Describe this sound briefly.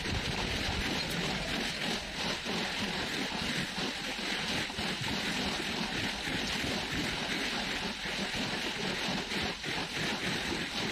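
Small waves washing onto a sandy shore with wind on the microphone, which sometimes gusts into a low rumble. Irregular rustling and crackling of tent fabric and poles being handled while dome tents are pitched.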